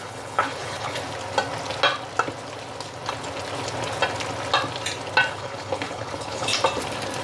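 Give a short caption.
Steady sizzle of food cooking on the stove, with a utensil stirring and giving irregular sharp taps and clinks against the cookware.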